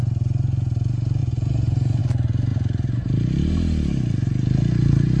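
Motorcycle engine running under load, then revving up and down in three swells about a second and a half apart as the rear tyre spins for grip on a slippery rocky climb.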